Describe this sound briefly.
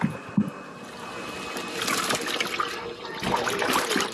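Live tilapia splashing in water in a plastic bucket as they are netted in.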